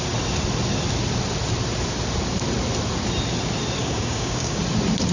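Outdoor background ambience: a steady low hum with a few faint, sharp clicks, the sharpest near the end.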